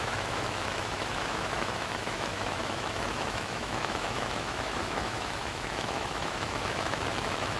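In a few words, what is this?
rain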